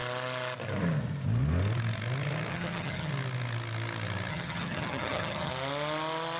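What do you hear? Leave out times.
Engines of several stock compact cars revving hard and unevenly, their pitches rising and falling over one another as the cars push and ram in deep mud.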